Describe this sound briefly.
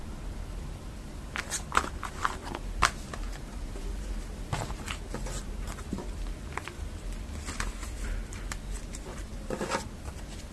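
Clear plastic binder pocket sleeves crinkling, with small clicks and taps as trading cards are handled and slipped into the pockets.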